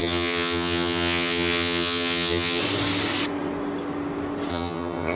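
Gobindobhog rice frying in ghee in a pan, sizzling steadily while a wooden spatula stirs it as the grains are toasted. The sizzle cuts off suddenly about three and a half seconds in, leaving faint scrapes and clicks of the spatula.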